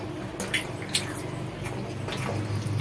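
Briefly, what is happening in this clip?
Wet squishing and smacking of a hand mixing and squeezing rice with mustard gravy on a plate, and of chewing, with many small wet clicks.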